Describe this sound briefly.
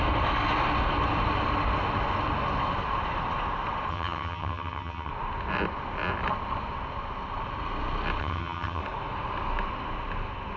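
Motorcycle riding at speed.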